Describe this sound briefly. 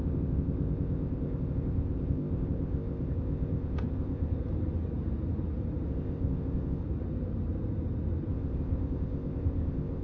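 Steady cabin roar of an Airbus A320-216 in descent on approach to landing, heard from a seat by the wing: the CFM56-5B engines and the rush of air over the fuselage make a deep, even noise that does not change, with a faint high tone above it.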